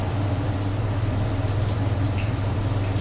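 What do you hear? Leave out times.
Egg patties frying in a pan on an electric stove: scattered sizzling crackles over a steady low hum.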